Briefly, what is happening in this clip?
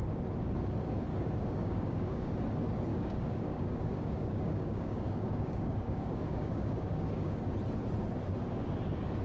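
Steady engine and road noise inside a semi-truck's cab at motorway speed, the engine pulling as the adaptive cruise control picks up speed.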